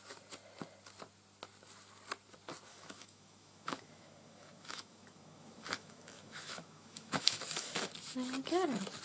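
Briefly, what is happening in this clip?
Paper and card being handled: irregular rustling, crinkling and light taps as hands press and smooth glued paper down onto a board.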